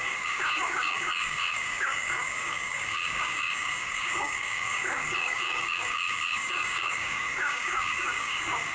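Night-time chorus of frogs croaking in quick irregular runs of short calls over a steady high drone.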